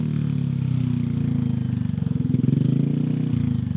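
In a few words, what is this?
scooter exhaust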